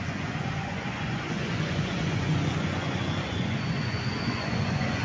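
Steady road-traffic noise from a stream of motorcycles and cars passing close by. A faint, thin, high whine sits over it near the end.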